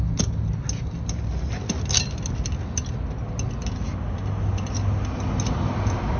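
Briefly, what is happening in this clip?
Steel tractor tire chain links clinking and jangling as the chain is pulled tight with a chain-tensioning lever tool and a spring tensioner leg is hooked on. There are scattered sharp metal clicks over a steady low rumble.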